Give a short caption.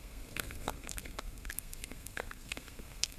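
Close-miked ASMR mouth sounds.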